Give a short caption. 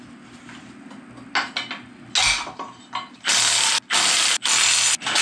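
Cordless power ratchet running in a string of short bursts, a steady motor whine each time, spinning out the water pump bolts on an LS engine. A few metal clunks come before the first bursts.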